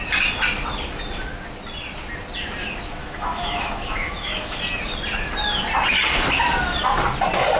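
Chicks peeping faintly in short, falling chirps, over and over, with a louder flurry of chicken wing flapping about five and a half seconds in and again near the end.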